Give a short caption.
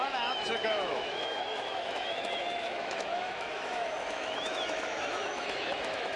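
Ballpark crowd noise.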